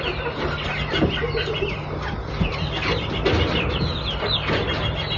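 Appenzeller Spitzhauben hen making a run of soft clucks and small high chirps while being stroked: the quiet, contented sounds of a happy chicken.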